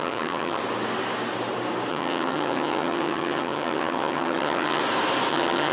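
A steady, loud rushing noise with a low hum under it, growing a little louder partway through.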